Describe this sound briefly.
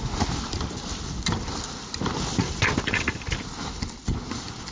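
Picks and a shovel breaking up a packed-earth roof: irregular knocks and dull thuds as the blades strike the hard earth, with scraping of loosened soil and rubble.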